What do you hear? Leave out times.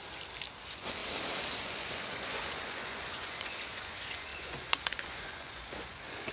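Water poured onto the hot embers of a small campfire, hissing and sizzling as the fire is put out.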